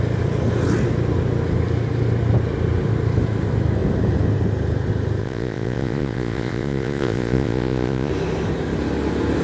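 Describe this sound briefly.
Motorcycle engine running at a steady cruising speed as it is ridden along a road, with road and wind noise.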